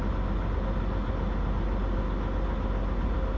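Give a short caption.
Narrow-gauge steam locomotive working its train slowly along the line: a steady, loud, low running noise.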